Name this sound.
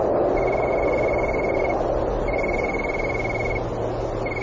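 cricket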